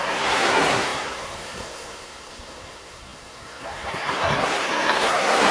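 Small waves washing in over a shallow sandy shore, two swells of hissing water noise that each build and fade over about two seconds, with light wind on the microphone.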